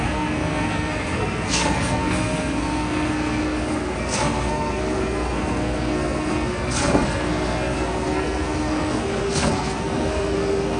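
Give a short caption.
Concrete mixer truck's diesel engine running steadily as the truck pulls away.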